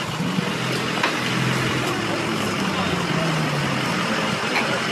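A 4x4 pickup's engine running as it drives over rough paddock ground, its pitch rising and falling a little, with a single sharp click about a second in.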